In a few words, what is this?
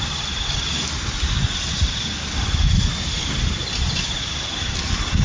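wind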